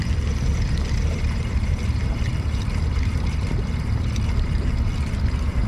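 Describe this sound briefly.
Steady wind rumbling on the microphone at the water's edge, with small waves washing against the shoreline rocks and a few faint knocks.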